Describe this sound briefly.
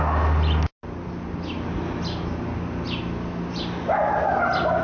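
Animal calls in the background: repeated short, high chirps.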